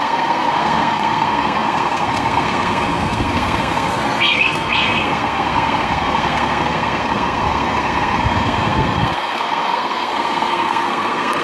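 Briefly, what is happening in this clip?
Seagrave fire engine's diesel idling in the open firehouse bay.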